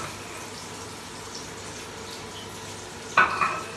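Salmon fillet frying in a pan on a gas stove, a steady faint sizzle. Near the end comes a brief, loud ringing knock, like dishware being set down.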